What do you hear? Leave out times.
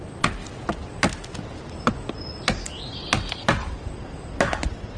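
A large curved knife chopping dry tree branches.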